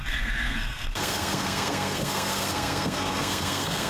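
A muffled low rumble for about the first second, then a loud, steady engine drone with a broad hiss over it.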